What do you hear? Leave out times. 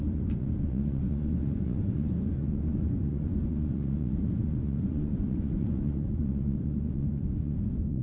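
A Boeing 737-800's CFM56 jet engines running, heard inside the passenger cabin as a steady low rumble with a faint high whine.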